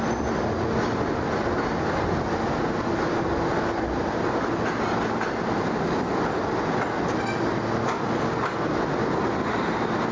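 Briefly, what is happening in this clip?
New York City Subway R160A cars running along the track: a steady rumble of wheels on rail with a low hum from the train.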